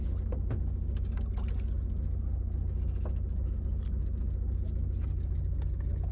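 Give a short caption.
Fishing boat's engine running steadily with a low, constant drone, with scattered light knocks and clicks over it.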